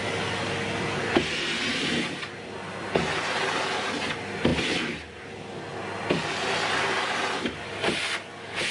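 Numatic Henry Turbo cylinder vacuum cleaner running, its suction hissing and rising and falling in loudness as the tool is worked over carpeted stairs. About half a dozen sharp knocks punctuate it.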